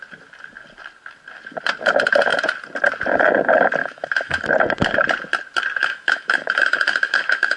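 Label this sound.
paintball marker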